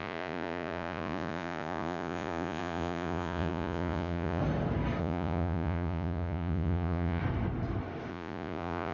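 An Airbus A320's IAE V2500 turbofan engines at take-off thrust as the jet climbs out: a loud, steady roar with a deep rumble underneath. The level dips slightly about seven and a half seconds in.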